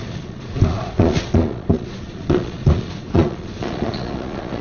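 A cleaver chopping braised pig's tails on a cutting board: about seven sharp knocks, roughly two or three a second. Near the end, a plastic bag rustles as the pieces are bagged.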